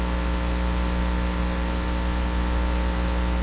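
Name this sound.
mains hum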